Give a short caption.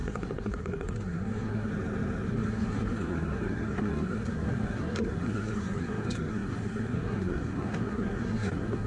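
Sailboat's inboard engine running steadily at low revs while manoeuvring, with a few faint knocks.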